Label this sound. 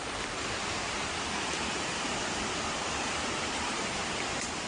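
stream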